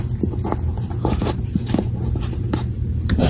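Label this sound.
hand on wood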